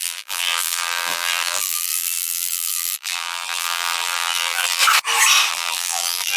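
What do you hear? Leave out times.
High, hissy power-tool work sounds in several short segments, each cut off suddenly.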